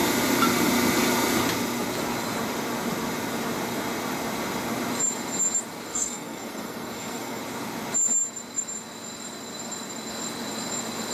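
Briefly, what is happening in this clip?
Monarch metal lathe running while a Woodruff key cutter, used as a turning tool, cuts a bevel on the back side of a turbo exhaust housing.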